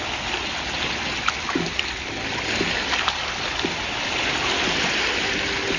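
Small waves lapping and trickling among shoreline rocks, a steady watery wash with scattered light clicks and splashes.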